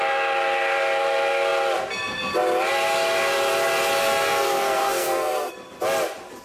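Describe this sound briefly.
A train approaching with its horn sounding four blasts, long, long, short, long: the grade-crossing warning signal. The rumble and clatter of the cars rolling past follows and fades out.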